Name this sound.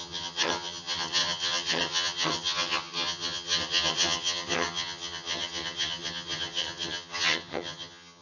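metal scraping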